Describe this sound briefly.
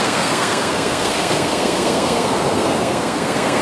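Ocean surf.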